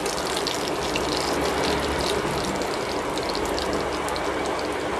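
King fish steaks sizzling steadily in shallow hot oil in a non-stick frying pan, with a light crackle of spitting oil. The fish is fully fried.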